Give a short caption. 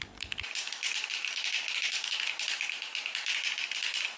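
Typing on a Dots87 mechanical keyboard with Clould switches, a polycarbonate plate, case foam and GMK Oblivion keycaps: rapid, continuous keystrokes.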